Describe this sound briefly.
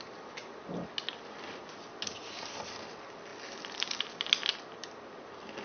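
Clear jelly slime packed with uncooked rice grains, kneaded and squeezed by hand: crunching with sharp crackles.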